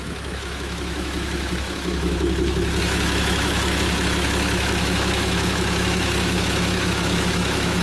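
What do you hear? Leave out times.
Nissan TD42 4.2-litre straight-six diesel of a 1990 Nissan Civilian bus idling steadily.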